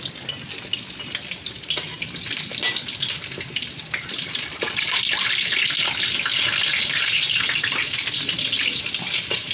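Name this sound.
deep frying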